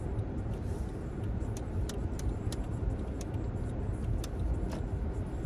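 Car driving slowly, heard inside the cabin: a steady low rumble of engine and tyres, with scattered light clicks.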